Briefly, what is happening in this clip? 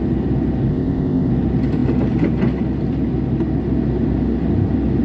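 Small hydraulic excavator's diesel engine running steadily under working load, heard from inside the operator's cab.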